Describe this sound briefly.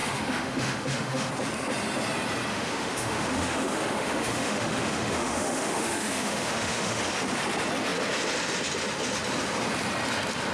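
Double-stack intermodal well cars of a freight train rolling past at close range.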